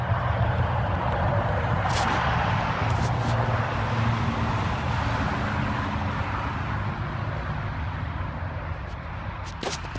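Steady low rumble of distant jet aircraft and airport noise, slowly fading, with a sharp click about nine and a half seconds in.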